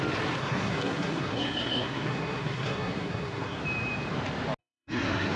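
Steady street traffic noise of passing motorbikes and cars, with a couple of short high beeps. The sound cuts out completely for a moment near the end.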